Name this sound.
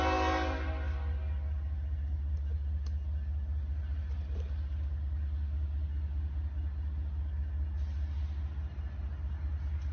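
train horn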